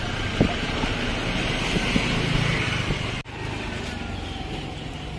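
Steady roadside traffic noise from a busy street, with a brief sudden dropout a little past halfway where the footage is cut.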